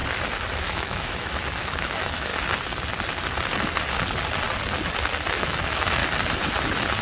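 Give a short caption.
Heavy cyclone rain pouring steadily onto flooded ground and open water, a dense even hiss with a low rumble underneath.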